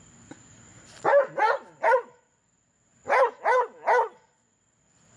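Dog barking in two quick sets of three short barks, frustrated over a bone it is after.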